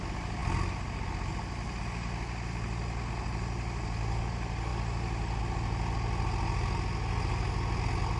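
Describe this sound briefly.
Diesel engine of a JCB 3DX backhoe loader running steadily as it digs and loads soil.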